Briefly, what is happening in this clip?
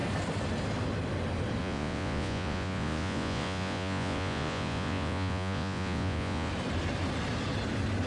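Norfolk Southern double-stack intermodal freight train passing at speed: a loud, steady roll of the well cars' wheels on the rail.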